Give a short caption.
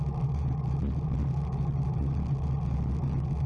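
Steady, unchanging drone of road and wind noise from a vehicle travelling at a constant speed of about 46 km/h, dominated by a low hum.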